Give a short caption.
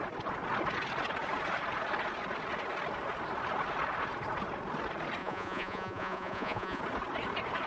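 Steady rush of a ride in an open vehicle on a road: the engine running, with air and tyre noise as it moves along.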